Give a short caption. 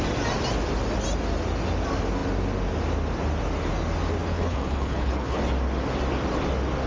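Steady road traffic rumble, mixed with the chatter of passing pedestrians.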